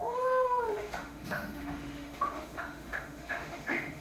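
A child's drawn-out, meow-like call that rises and falls in pitch, ending about a second in, followed by shorter, quieter vocal sounds, heard through a TV speaker.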